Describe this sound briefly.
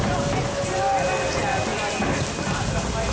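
Steady rain hiss with a low rumble, with a few short distant shouts over it.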